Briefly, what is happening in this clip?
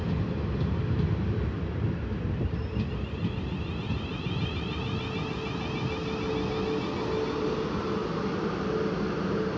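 A pair of Class 450 Desiro electric multiple units running past along the platform: wheels rumbling on the track under a steady motor whine.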